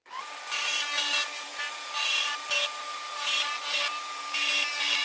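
Plunge router running with a steady high whine while its dovetail bit cuts a board in a Leigh D4R Pro dovetail jig; a gritty cutting noise swells and fades every second or so as the bit is pushed in and out between the jig's fingers. It comes on abruptly just after the start.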